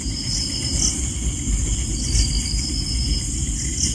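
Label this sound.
crickets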